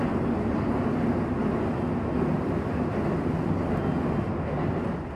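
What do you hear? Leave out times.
Keisei 3000 series electric commuter train running between stations, heard from inside the car: a steady rumble of wheels and motors.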